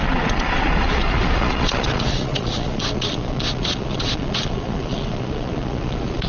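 Rain falling on wet pavement as a steady hiss. About two seconds in it turns quieter, and a quick run of sharp ticks follows, with one more tick near the end.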